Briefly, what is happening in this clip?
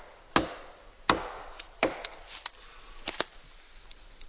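Wood being chopped.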